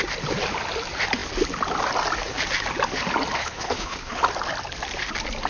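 Water lapping and splashing against the hull of an Old Town Sportsman 120 kayak as it is paddled, with many small irregular splashes and knocks.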